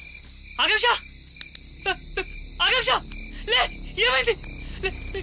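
A person's short wordless vocal sounds, about half a dozen in a row, each rising and falling in pitch, over steady cricket chirping.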